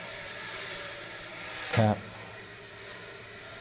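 Wire brush swept side to side across a snare drum head in a smooth, continuous swish with no gap between strokes, the legato brush sound, with a light brush tap about two seconds in.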